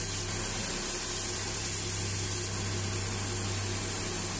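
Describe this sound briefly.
High-pressure washer running steadily.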